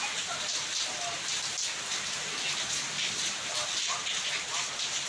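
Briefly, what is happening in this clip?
Heavy rain falling steadily onto waterlogged ground: a dense, even hiss full of sharp individual drop hits.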